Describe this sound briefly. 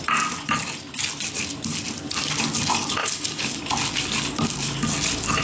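Stone pestle crushing and scraping fried chillies, garlic and candlenuts into sambal in a stone mortar (ulekan and cobek), with frequent knocks of stone on stone.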